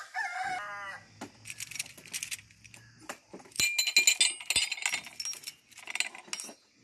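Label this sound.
anchor bolts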